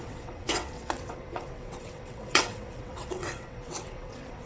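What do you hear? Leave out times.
Metal spatula stirring and scraping in a metal kadai, giving irregular clinks and scrapes against the pan.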